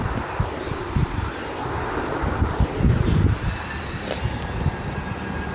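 Low rumbling background noise with irregular soft low thumps and a few faint ticks.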